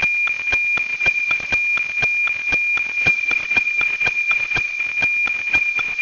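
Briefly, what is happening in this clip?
NOAA-19 weather satellite APT downlink as heard from an RTL-SDR receiver.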